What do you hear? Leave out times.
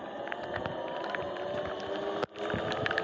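Electric dirt bike's motor whine, rising in pitch as the bike speeds up, holding.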